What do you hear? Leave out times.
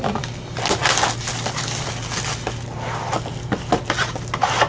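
Sealed trading-card pack wrappers crinkling and tearing open, with cards and packs being handled: scattered short clicks and rustles over a steady low hum.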